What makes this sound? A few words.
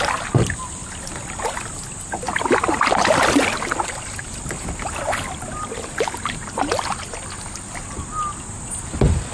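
kayak paddling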